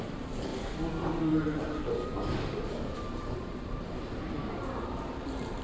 yokohama, city air terminal
At the city air terminal. Entering the building from the bus station side. Some classical kind of background muzak in the basement shop area.
international city scapes - topographic field recordings and social ambiences